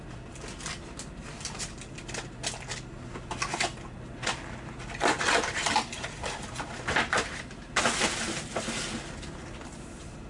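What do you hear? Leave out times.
Scattered rustling, crinkling and light clicks from cardboard trading-card boxes and foil-wrapped packs being handled on a table, coming in short clusters with quiet gaps between.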